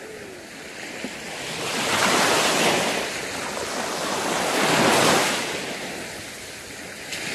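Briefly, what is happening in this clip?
Sea waves breaking on a sandy beach.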